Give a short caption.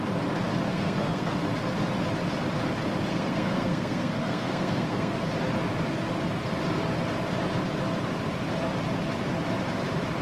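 Walk-behind concrete floor saw running steadily.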